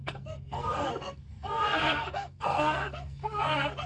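A baby crying in a string of about five short, high-pitched wailing cries, a sign of a hungry infant.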